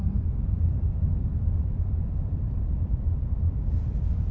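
Steady low rumble inside a moving car's cabin: engine and road noise.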